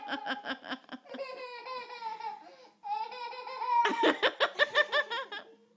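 A child laughing in rapid, high-pitched pulses, in two bouts with a brief break about two and a half seconds in; the laughter stops about five and a half seconds in.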